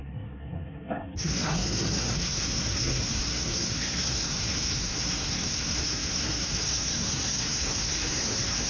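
Heavy thunderstorm rain pouring down steadily, a dense hiss that cuts in suddenly about a second in; before it, a muffled low rumble.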